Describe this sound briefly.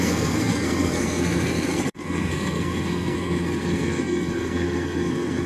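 Rice combine harvester engine running steadily as the machine cuts through the rice.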